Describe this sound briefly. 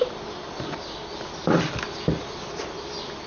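A few faint clicks and light knocks from a hand working the soldering station's front controls.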